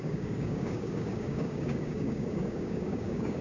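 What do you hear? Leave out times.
Passenger train carriage of the State Railway of Thailand running along the track, heard from its open side: a steady rumble of wheels on rail with clacking over rail joints.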